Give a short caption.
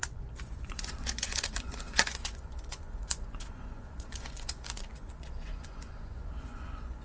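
Small plastic parts bag crinkling and rustling with scattered light clicks as a small switching regulator module is handled and picked out.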